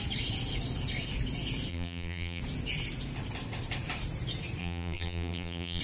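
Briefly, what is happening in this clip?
Lovebirds chattering faintly, a steady run of quick, high-pitched chirps.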